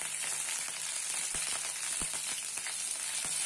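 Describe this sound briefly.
Curry leaves and mustard seeds frying in hot oil in a nonstick kadai.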